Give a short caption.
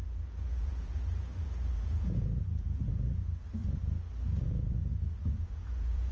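Steady, loud low rumble of water and aeration in a large aquarium.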